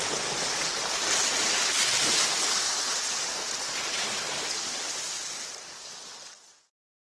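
Small lake waves lapping and washing onto a pebble beach around boulders, in an even wash of water noise. The sound fades out near the end and stops.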